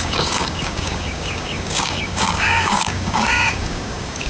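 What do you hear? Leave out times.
Scales of a snakehead (murrel) fish being scraped off against a curved sickle blade in several short, irregular strokes, with birds calling in the background.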